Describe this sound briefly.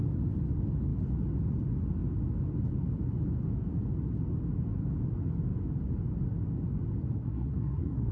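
Steady, loud low rumble inside the cabin of a Boeing 737-800 on approach with its flaps extended: engine and airflow noise from the CFM56-7B turbofans and airframe, heard from a window seat over the wing.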